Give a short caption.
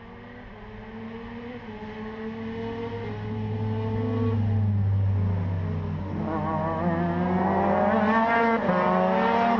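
Two-stroke 125 cc KZ shifter kart engines at high revs, their pitch repeatedly rising and falling through gear changes and corners.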